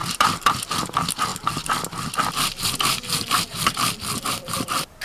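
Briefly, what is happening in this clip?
Soaked whole spices, chillies and ginger being ground to a wet paste on a flat stone slab with a stone roller (sil-nora).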